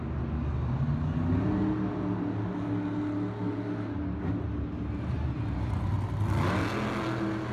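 A large engine revving and running, its pitch rising and falling, with a loud noisy rush about six and a half seconds in.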